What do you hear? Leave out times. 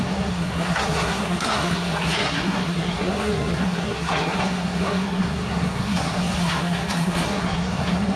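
SANY hydraulic excavator's diesel engine running steadily as its bucket breaks down a brick wall, with a handful of sharp knocks and crashes of brick spread through.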